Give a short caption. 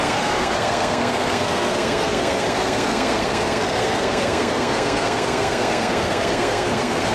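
Engines of several classic racing motorcycles running as they lap, their pitches faintly wavering under a heavy, steady hiss.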